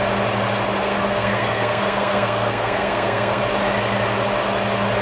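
A steady low hum over an even hiss, like a small motor or fan running, with a few faint light ticks from small parts being handled.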